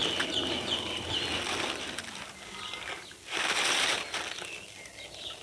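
A thin plastic bag rustling loudly for just under a second, about three and a half seconds in, as a hand reaches into it with an eggshell. Faint bird chirps can be heard in the background.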